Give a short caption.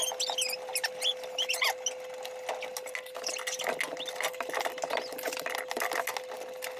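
Scattered small squeaks, clicks and scrapes from hands working at the plastic drain fittings under a kitchen sink, as the drain plumbing is being disconnected. A steady hum runs underneath.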